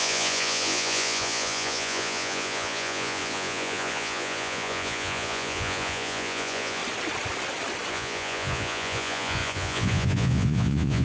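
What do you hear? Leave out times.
Steady rush of flowing river water.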